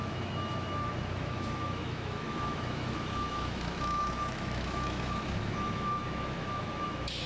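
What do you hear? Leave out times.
Propane forklift engine running while the truck is driven.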